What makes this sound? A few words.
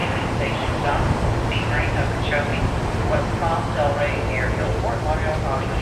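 PA announcement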